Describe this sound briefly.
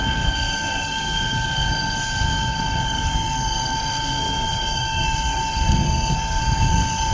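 Fire engine's engine and pump running.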